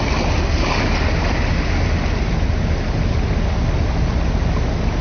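Small harbour waves washing against a rocky shore, with a louder wash about half a second in, over a steady low rumble.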